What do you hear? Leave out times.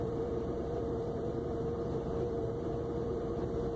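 A steady mechanical hum with one strong pitched tone.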